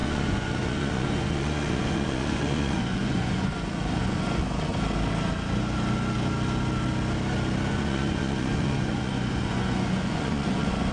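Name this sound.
ATV engine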